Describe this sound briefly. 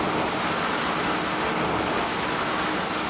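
Automatic wood-door painting line running.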